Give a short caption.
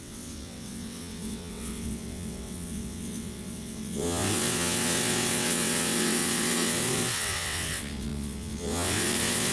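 Small engine of a multi-tool pole chainsaw idling.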